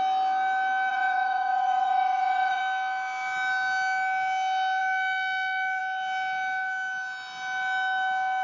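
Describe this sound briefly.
Federal Signal 2001-130 rotating outdoor warning siren sounding a steady alert.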